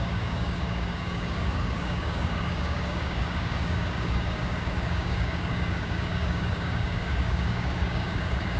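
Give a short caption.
Running sound of a JR 211 series electric train heard from inside the passenger car.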